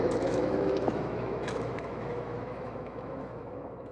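Outdoor city street ambience, a wash of traffic-like noise with a faint steady tone and a few clicks, fading out gradually.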